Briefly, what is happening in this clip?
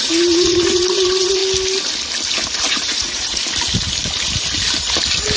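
Water poured in a steady stream from a plastic jug into a large pot of boiling red peas, splashing and trickling.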